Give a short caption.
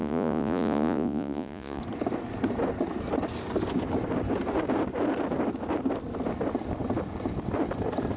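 Alpine-slide sled running down a fiberglass chute: a steady rough rumble and rattle from the sled riding the track.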